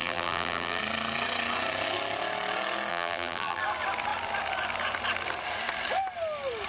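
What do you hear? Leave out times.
Engines of full-size demolition derby pickup trucks running and revving, rising and falling in pitch as the tangled trucks strain against each other.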